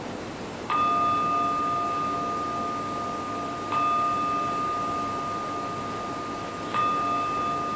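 A meditation bell struck three times, about three seconds apart, each stroke ringing on in a clear steady tone and slowly fading into the next, closing the meditation session.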